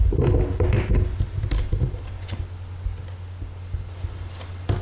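Tarot cards being handled and laid down on a cloth-covered table: a cluster of soft taps and slides in the first second or so, then a few scattered ones, over a low steady hum.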